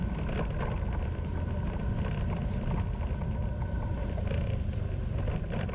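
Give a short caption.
Motorbike riding at a steady speed: a continuous low engine and road rumble with no sudden changes.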